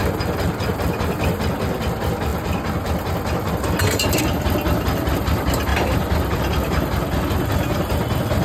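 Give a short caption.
Hindustan sugarcane juice crushing machine running steadily as cane is fed through its geared rollers. It makes a continuous low mechanical drone.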